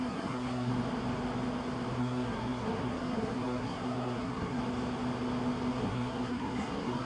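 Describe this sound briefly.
Sydney Trains Waratah electric train standing at the platform with a steady hum from its onboard equipment.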